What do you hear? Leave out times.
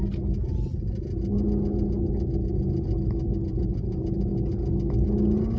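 Car engine and road noise heard from inside a slowly moving car, with a steady rumble and an engine note that drifts gently up and down.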